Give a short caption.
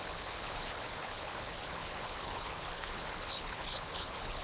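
Cricket chorus: a steady, fast-pulsing high trill, with a soft hiss of wind through tall prairie grass underneath. A few faint, brief high notes break in now and then.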